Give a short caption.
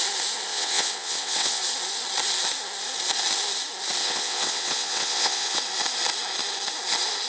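MIG spool-gun arc welding aluminum with .030 wire.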